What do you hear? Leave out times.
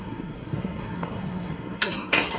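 Steady low hum.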